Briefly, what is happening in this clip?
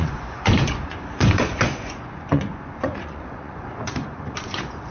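Petzl Sumtec ice tools and the climber's feet knocking against a wooden climbing wall while dry-tooling: about ten irregular knocks.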